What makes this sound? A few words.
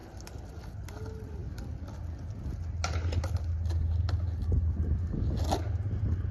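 skateboard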